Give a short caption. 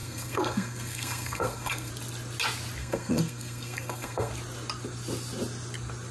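Wooden pestle and metal spoon knocking and scraping against a clay mortar as a pounded salad is tossed.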